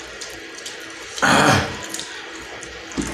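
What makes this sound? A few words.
human breath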